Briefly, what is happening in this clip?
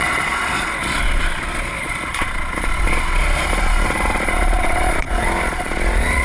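Trials motorcycle engine running under changing throttle, its pitch rising and falling as the bike climbs a steep rocky slope, with several sharp knocks from the bike striking rocks.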